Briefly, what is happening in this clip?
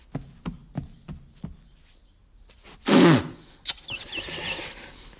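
A man's wordless vocal noises.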